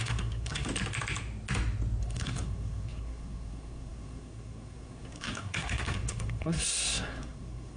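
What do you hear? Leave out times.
Typing on a computer keyboard in quick runs of keystrokes.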